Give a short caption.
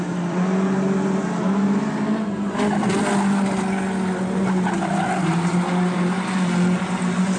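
Junior sedan speedway cars racing on a dirt oval, their engines making a continuous drone whose pitch wavers only slightly as they lap.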